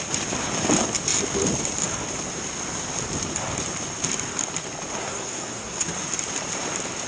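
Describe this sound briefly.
Dog sled running over packed snow behind a team of Alaskan huskies.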